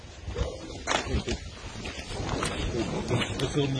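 Footsteps crunching over rubble and loose earth, heard as scattered sharp crunches, with low rumbling handling noise from the handheld microphone. A low voice murmurs near the end.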